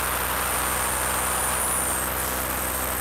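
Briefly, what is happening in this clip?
Paramotor engine and propeller running loud and steady in flight.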